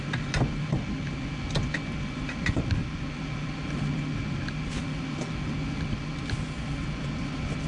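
Scattered clicks and light knocks of a steering column and its switch parts being handled and offered up under a car's dashboard, over a steady low hum.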